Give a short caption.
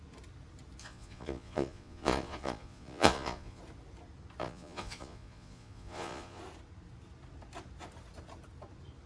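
Scattered clicks, knocks and rattles as the metal housing, fan panel and wiring of an LED aquarium light are handled and taken apart.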